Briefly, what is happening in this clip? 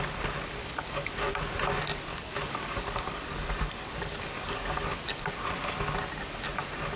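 Kayak paddling on calm water: paddle blades dip and splash in an irregular rhythm, with scattered sharp knocks.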